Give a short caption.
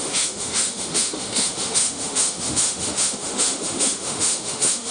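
S&DJR 7F 2-8-0 steam locomotive no. 53808 under way.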